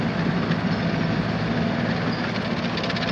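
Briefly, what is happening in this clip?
The four-cylinder Perkins diesel of a 2008 ASV PT-100 tracked skid steer loader runs steadily.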